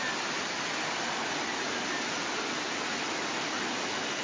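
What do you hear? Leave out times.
F-35B jet engine whining down after a vertical landing, its whistle falling steadily in pitch.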